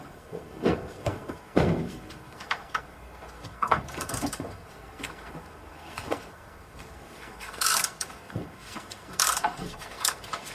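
Hand tools and steel suspension parts being worked on a car's rear axle: irregular metal clanks and knocks, with a few short, sharper rattling bursts near the end.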